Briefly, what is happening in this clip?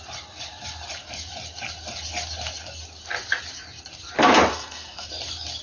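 Wire whisk stirring mashed banana and melted butter in a glass bowl: a run of faint quick clicks and scrapes against the glass.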